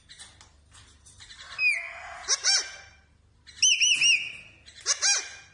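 Caged green parakeet calling in four short bursts of sharp, high whistled notes. The loudest burst, about three and a half seconds in, is three quick rising-and-falling whistles.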